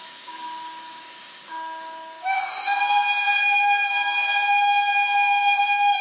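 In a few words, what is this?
steam whistle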